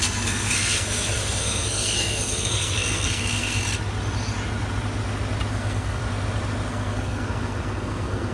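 Lincoln SAE-200 engine-drive welder running steadily with a low hum. Over it, a harsh hiss with a scraping edge lasts about four seconds, then stops.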